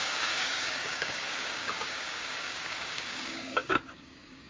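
Fenugreek leaves with onion and green chillies sizzling in hot oil in a stainless steel pan, with a few light taps of the spoon; the sizzle slowly fades as the leaves wilt. Near the end a metal lid clinks twice onto the pan and the sizzle drops away under it.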